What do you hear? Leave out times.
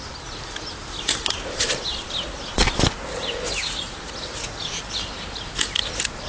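Hand pruning shears snipping woody lavender stems during a hard prune.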